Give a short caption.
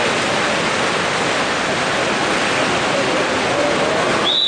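Steady splashing of water polo players swimming and churning the pool water.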